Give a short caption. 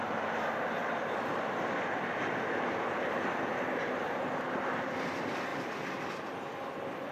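Embraer 195 jet airliner's CF34 turbofan engines running at taxi power.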